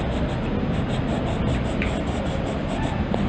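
Green colored pencil shading on paper: a soft, steady scratching of the pencil tip rubbing over the page.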